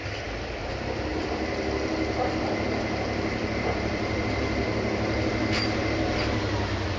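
Diesel multiple unit approaching slowly on snowy track, its engine running with a steady hum that grows louder as it nears. Two sharp clicks come near the end.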